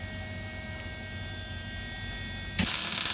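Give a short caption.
Lincoln MIG welder laying a tack weld on steel body-mount angle iron: a low steady hum.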